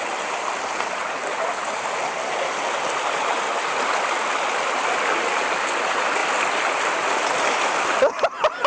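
Mountain stream rushing steadily over rocks. Near the end a quick string of short pitched sounds begins, about six a second.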